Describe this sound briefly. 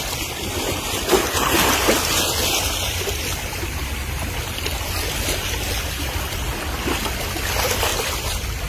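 Sea water washing against a rocky shore, swelling a few times, with a steady low rumble of wind on the microphone.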